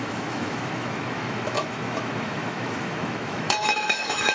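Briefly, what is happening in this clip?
Metal cookware clinking and ringing: a stainless sauté pan and sheet tray knocked against the steel grates of a gas range.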